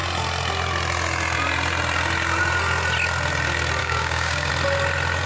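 Tractor engine running steadily, a low even drone that holds the same pitch throughout.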